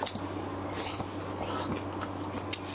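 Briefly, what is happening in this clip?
Eating from a hotpot: a few light clicks of utensils and a short rustle over a steady low hum.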